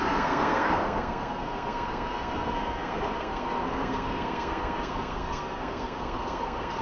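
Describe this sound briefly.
Wind and tyre hiss on wet pavement from a moving e-bike, with a steady high whine from its hub motor running under pedal assist.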